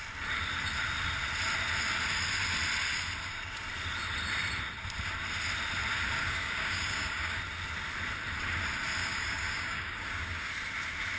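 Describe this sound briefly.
Strong wind rushing over the microphone, a low buffeting rumble under a steady hiss that swells and eases over and over.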